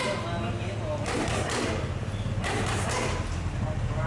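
Boxing gloves smacking a trainer's focus mitts and belly pad: one hit at the start, then two quick combinations of about three punches each, with voices among the strikes.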